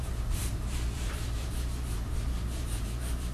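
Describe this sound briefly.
Pencil scratching on paper in many short, irregular sketching strokes, over a faint steady low hum.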